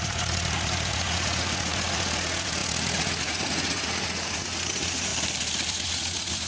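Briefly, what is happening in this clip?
Powertrac 445 tractor's diesel engine running steadily as it pulls a paddy reaper through the field, growing fainter as the tractor moves away.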